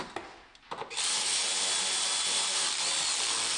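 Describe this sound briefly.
Cordless electric ratchet driving fasteners.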